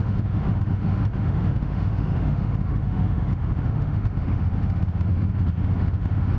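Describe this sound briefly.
Triumph Thunderbird Storm's parallel-twin engine running at a steady highway cruise, heard from the riding position with wind rush over the microphone.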